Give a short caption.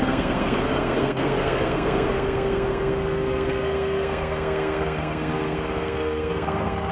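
UH-60 Black Hawk helicopter flying low, its rotor noise steady and continuous with a held hum underneath.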